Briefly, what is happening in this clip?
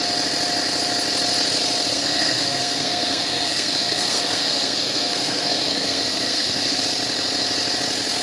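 Pressure washer running steadily, its high-pressure water jet hissing against a truck cab over the even drone of the machine.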